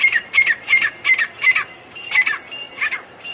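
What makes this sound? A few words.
francolin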